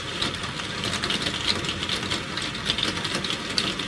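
Rain dripping and pattering: dense, irregular ticking and crackling over a steady hiss.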